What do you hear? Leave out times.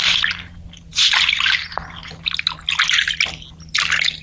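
Wet cloth bag being handled in shallow pond water.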